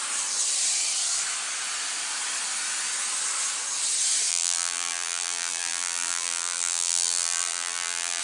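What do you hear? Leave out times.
Handheld garment steamer with a brush head hissing steadily as it is stroked over velvet to lift the flattened pile.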